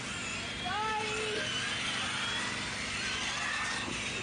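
Brushed electric RC touring cars racing, their motors whining and rising and falling in pitch as they accelerate and slow, over a steady low hum.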